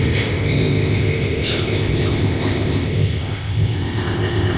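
A steady low engine hum, like a motor vehicle running close by.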